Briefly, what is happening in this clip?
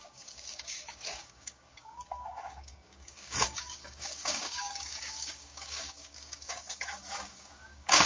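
Crinkling and rustling of a foil-lined mailer and plastic packaging being handled.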